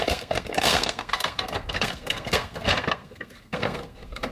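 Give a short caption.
Packaging being opened by hand.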